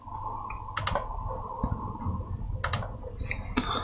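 Computer mouse clicking a few times, faint and sharp: clicks about a second in, near three seconds and again near the end, over quiet room tone.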